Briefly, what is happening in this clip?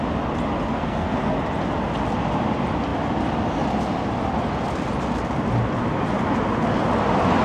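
City street traffic.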